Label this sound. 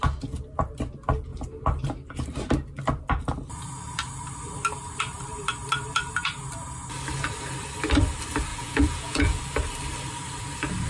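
frying pan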